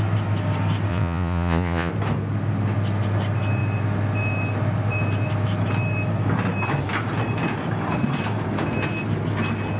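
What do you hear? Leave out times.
2004 Link-Belt 330 LX excavator's Isuzu six-cylinder diesel running steadily while the machine moves.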